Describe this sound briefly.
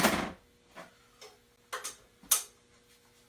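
Wrench and steel accessory brackets clinking and knocking at the front of a Ford 351 Cleveland V8 as its V-belt accessory drive is taken apart by hand.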